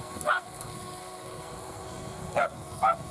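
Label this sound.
dog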